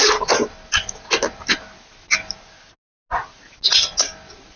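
Close-miked wet mouth sounds of someone eating soft potato fufu with vegetable soup by hand: lip smacks, chewing and sucking clicks in short bursts, with a brief pause a little past the middle.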